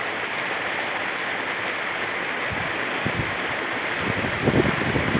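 Steady rushing of water from a nearby cascade, an even hiss. A few low bumps come through in the second half.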